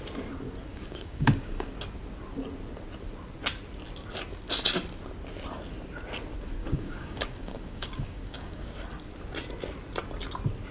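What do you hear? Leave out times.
A person chewing mouthfuls of chicken biryani eaten by hand, close to the microphone, with many short wet mouth clicks and smacks.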